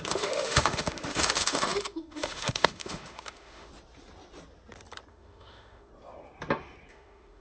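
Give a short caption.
Handling noise right at a phone's microphone.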